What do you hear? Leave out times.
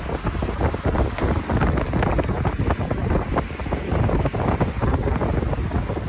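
Heavy wind buffeting the microphone of a phone held in a moving vehicle, a loud, constant gusty rumble mixed with road and traffic noise.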